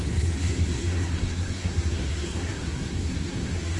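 Loaded coal hopper cars of a freight train rolling past close by: a steady low rumble of steel wheels on the rails.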